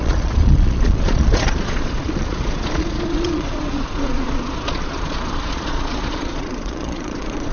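Wind rushing over the microphone and the rumble of a bicycle rolling downhill on a paved road, with scattered light clicks and rattles.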